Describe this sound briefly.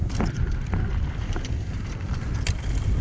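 Mountain bike ridden fast down a rocky dirt trail: wind buffeting the microphone and tyres rumbling over dirt and stones, with frequent clicks and knocks from the bike.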